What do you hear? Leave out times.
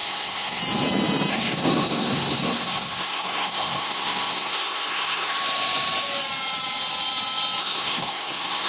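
Angle grinder with a cutting disc running at speed and cutting into a steel spade drill bit, a steady high whine over a hiss of grinding.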